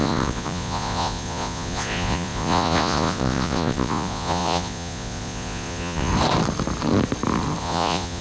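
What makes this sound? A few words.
body movement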